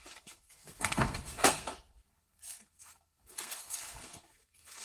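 Scraping, rustling and light knocks from hand work on an engine, in a few irregular spurts, the loudest about one and a half seconds in.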